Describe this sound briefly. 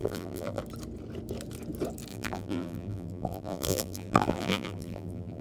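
Clear slime with blue pom-poms, sliding out of its tub onto a countertop and pressed by hand: soft, irregular sticky clicks and squelches.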